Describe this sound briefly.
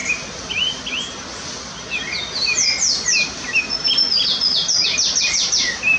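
Pale-breasted thrush singing.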